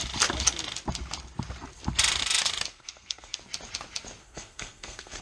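Airsoft gunfire during a game: irregular sharp clicks several times a second, with a louder rush of noise lasting under a second about two seconds in.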